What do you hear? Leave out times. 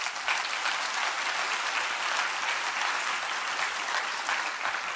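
Audience applauding.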